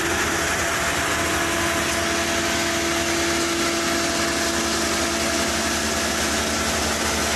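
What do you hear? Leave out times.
Engines of heavy land-clearing machinery running steadily.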